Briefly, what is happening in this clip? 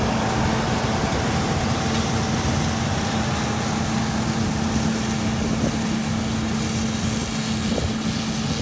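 A combine harvester running steadily while it threshes soybeans: an even engine drone with a constant low hum, slowly growing quieter, with wind noise on the microphone.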